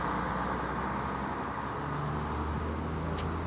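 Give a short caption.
School bus diesel engine running close by.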